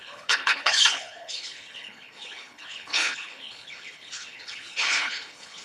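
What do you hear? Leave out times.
Male red-sided Eclectus parrot making a series of short vocal sounds.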